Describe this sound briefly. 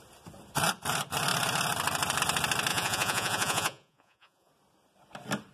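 Impact wrench hammering a bolt tight on the car's front suspension.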